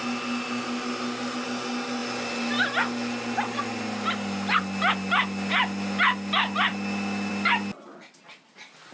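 A puppy yapping in a run of about ten sharp, high barks from about two and a half seconds in, over the steady hum of an upright vacuum cleaner's motor, which drops in pitch about halfway through. Both cut off abruptly near the end.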